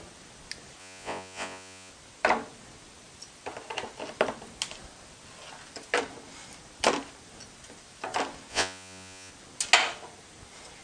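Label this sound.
sanding block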